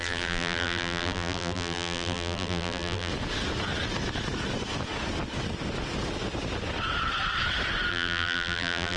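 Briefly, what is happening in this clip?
Onboard sound of a rental kart's Honda GX390 single-cylinder four-stroke engine running hard.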